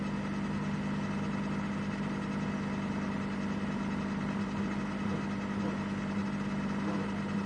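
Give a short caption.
Ferrari 499P's 3.0-litre twin-turbo V6 running at one steady, unchanging pitch, heard from inside the cockpit, with no revving or gear changes.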